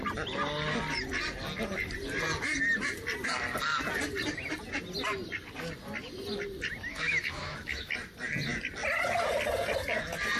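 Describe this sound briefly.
A mixed flock of geese and ducks calling, Canada geese among them: honks and quacks overlap all the way through, with many short clicks mixed in.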